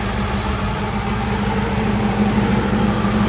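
1968 Chevrolet Camaro's numbers-matching 327 V8 idling steadily, purring like a kitten.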